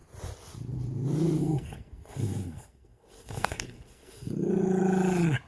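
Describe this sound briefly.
A small dog growling in several drawn-out growls.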